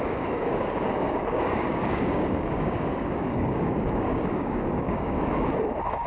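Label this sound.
wind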